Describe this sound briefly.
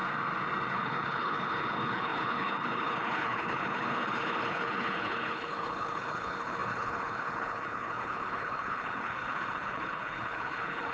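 HO-scale model passenger train running along the track: a steady mechanical whir of small motors and metal wheels on the rails.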